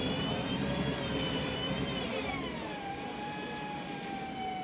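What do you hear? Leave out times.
MAN Lion's Classic city bus under way, heard from inside the cabin: the Voith DIWA automatic gearbox whines over the CNG engine's rumble. The whine climbs and wavers while the bus pulls.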